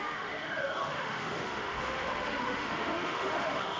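Steady rushing din of a busy indoor exhibit hall, with indistinct voices of other visitors in the background.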